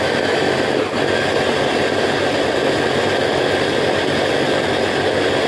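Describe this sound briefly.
Small electric blender running steadily, pureeing wet seasoning ingredients (peppers, turmeric, chili) into a paste.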